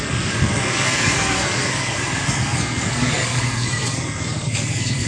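A motor vehicle engine running close by: a steady low hum under a broad rushing noise that holds without a break.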